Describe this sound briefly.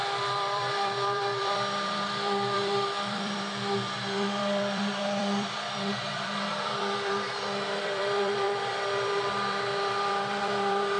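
CNC wood router carving a relief into a wooden panel: the spindle motor runs with a steady whine over the noise of the bit cutting the wood.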